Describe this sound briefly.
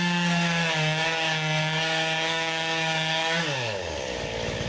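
Petrol chainsaw cutting into a gum tree trunk at high revs.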